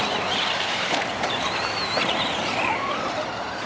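Radio-controlled trucks driving on a dirt track: motors whining up and down in pitch as the throttle changes, over a steady rush of tyres on loose dirt.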